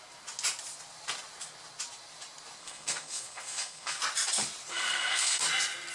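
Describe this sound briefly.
Irregular clicks, taps and scrapes from handling a partly dismantled laptop, its casing and parts knocking and rubbing on the work mat and against a plastic pry tool.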